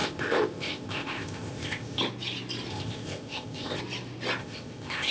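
Scissors cutting through thin cereal-box cardboard: faint, irregular crunching snips, several a second.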